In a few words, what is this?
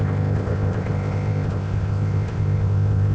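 snowmobile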